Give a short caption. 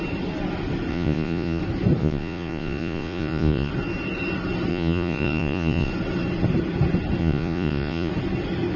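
Jet aircraft engine running.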